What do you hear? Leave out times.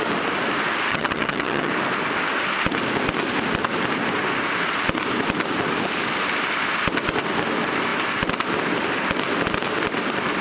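Dense, continuous crackle of massed fireworks and firecrackers going off, with countless overlapping sharp pops and bangs.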